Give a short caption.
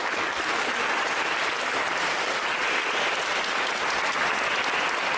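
Concert-hall audience applauding steadily, an even, unbroken clapping that holds at one level throughout.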